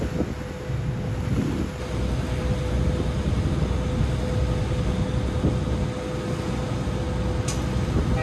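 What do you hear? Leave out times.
River boat's engine running steadily: a low rumble with a constant whine, over the wash of water along the hull.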